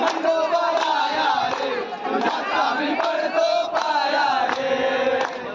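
A group of men chanting and singing loudly together, with steady rhythmic hand-clapping.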